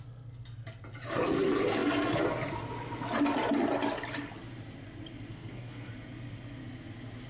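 American Standard Champion 4 toilet flushing: a few light clicks, then a loud rush of water through the bowl about a second in that surges a second time, settling after about four and a half seconds into the steady hiss of the tank refilling.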